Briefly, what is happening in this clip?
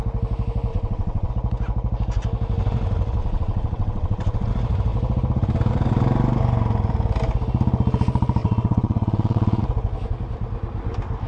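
Motorcycle engines idling with a rapid, even beat.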